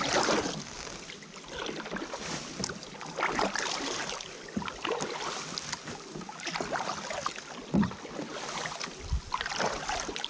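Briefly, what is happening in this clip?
Kayak paddle strokes: a double-bladed paddle dipping and pulling through river water in a steady rhythm, with splashing and dripping at each stroke. A few sharp low thumps.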